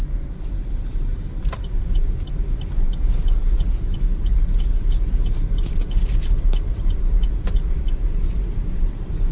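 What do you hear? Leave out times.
Steady low rumble of road and engine noise inside a moving car's cabin.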